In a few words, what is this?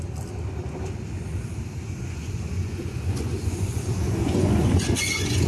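steam locomotive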